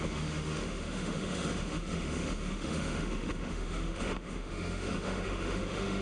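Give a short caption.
Briggs & Stratton LO206 four-stroke single-cylinder kart engines at racing speed in a pack, heard onboard one kart. The engine note rises and falls in pitch as the kart speeds up and slows.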